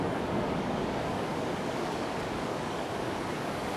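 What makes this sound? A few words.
ocean waves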